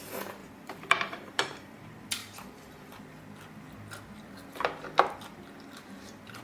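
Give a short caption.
Close-miked mukbang eating sounds: chewing and mouth sounds.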